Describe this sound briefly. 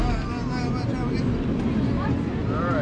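San Francisco cable car rolling along its rails, a steady low rumble, with passengers' voices faintly in the background.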